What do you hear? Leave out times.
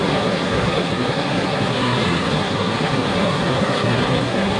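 Steady cabin noise of a J-AIR Embraer 170 in flight on approach, heard from a seat by the wing: a broad rush of airflow and GE CF34 turbofan noise. Two steady tones run through it, a mid-pitched hum and a fainter, higher whine.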